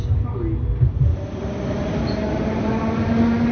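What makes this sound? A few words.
subway train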